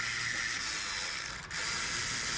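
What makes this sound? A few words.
electric ratchet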